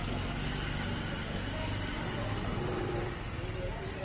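Street background: a low, steady engine rumble, like a vehicle idling nearby, with faint indistinct voices over it.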